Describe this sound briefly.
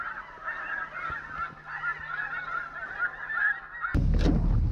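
A dense, continuous chorus of many snow geese honking and calling over one another.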